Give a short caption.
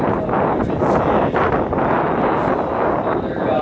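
The Pledge of Allegiance spoken into a microphone and carried over a raceway PA system, the words smeared by echo, with a large crowd reciting along.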